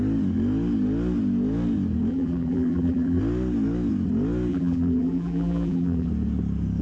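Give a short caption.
ATV engine being ridden on a trail, revved up and down with the throttle.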